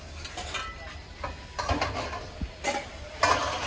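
Hammered brass kadai being handled and set down among metal vessels on a shelf: several metallic clinks and scrapes, the loudest about three and a half seconds in.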